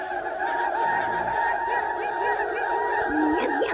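A dense, continuous chorus of many birds calling at once, starting abruptly and cutting off after about four seconds.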